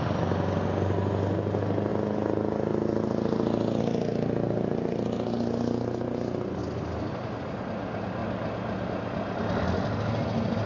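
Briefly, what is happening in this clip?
Scania R620 truck's V8 diesel engine running as the truck drives up.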